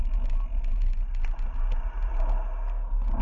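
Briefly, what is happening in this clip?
Wind rushing over the camera microphone on a fast mountain-bike descent, with the bike rattling and knocking over a rough gravel road throughout.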